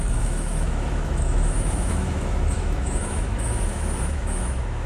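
The air-cooled flat-four engine of a classic Volkswagen Beetle running, a steady low rumble.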